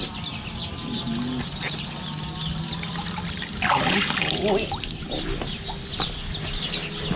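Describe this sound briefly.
Small birds chirping over and over.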